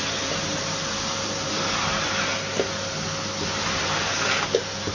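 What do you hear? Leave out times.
Numatic Henry HVR200 tub vacuum cleaner running, a steady motor whine and airflow rush as the floor nozzle is worked over carpet, with occasional clicks and knocks.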